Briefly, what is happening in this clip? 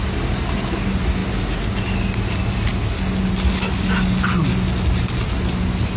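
Scattered light clicks and taps of a puppy's claws on concrete, over a steady low hum.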